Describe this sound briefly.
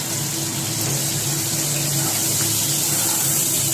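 Chopped red onions sizzling in hot oil in a black kadai.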